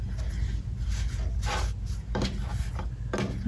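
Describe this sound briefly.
Fingers pressing and pushing pizza dough into a metal baking pan: faint soft taps and rubbing, with scattered light clicks against the pan, over a low steady hum.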